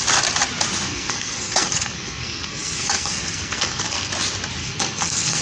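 Blister-carded toy cars clicking and crinkling against a wire peg display rack as a hand flips through them. Scattered sharp clicks over a steady low hum.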